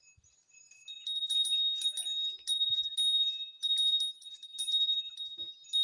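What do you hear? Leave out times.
A small metal bell on a young bullock's neck ringing in irregular clusters of strikes as the animal shifts and moves its head.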